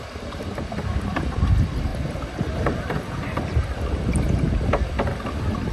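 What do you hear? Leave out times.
Wooden paddle dipping and pulling through calm water beside a bamboo raft, with scattered small splashes and drips, over a low rumble of wind on the microphone.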